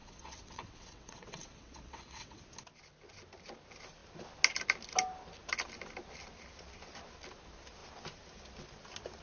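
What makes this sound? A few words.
tools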